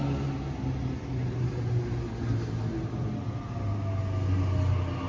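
Sydney Trains double-deck electric train moving along the platform close by, with a steady low motor hum and a fainter whine that falls in pitch in the middle.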